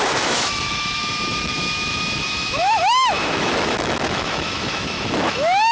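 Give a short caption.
Zipline trolley pulley whining steadily along the steel cable, with wind rushing loudly over the microphone during the ride.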